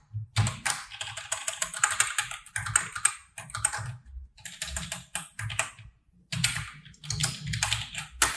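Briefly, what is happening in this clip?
Computer keyboard being typed on in quick runs of key clicks, with short pauses between runs.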